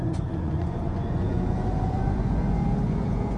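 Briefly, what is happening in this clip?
A loaded concrete mixer truck's diesel engine pulls the truck along the road over a heavy low rumble.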